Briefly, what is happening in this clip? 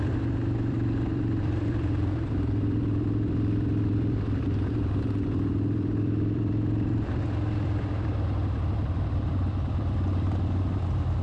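Harley-Davidson V-twin motorcycle engine running at a steady cruise, its pitch rising and falling gently with the throttle.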